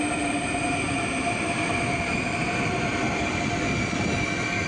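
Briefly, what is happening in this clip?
ICE 3 high-speed electric train running into a station and slowing.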